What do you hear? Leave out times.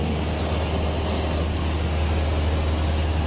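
Light aircraft's engine and propeller running steadily in flight, heard inside the cabin: a loud, even, low drone with several steady tones above it.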